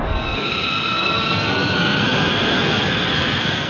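Jet noise from a B-2 Spirit's four turbofan engines as the bomber passes low: a steady rush with a high whine over it, easing off slightly near the end.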